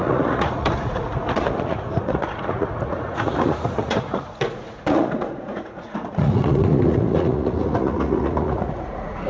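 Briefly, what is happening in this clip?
Skateboard wheels rolling over concrete and asphalt, broken again and again by sharp cracks of the board popping, landing and slapping the ground across a run of separate tricks and tries.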